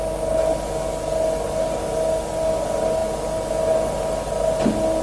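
Machinery running with a steady hum of several even tones. About four and a half seconds in there is a short click, and a lower tone then joins the hum.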